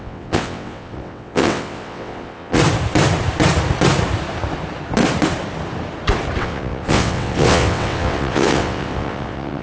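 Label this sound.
fireworks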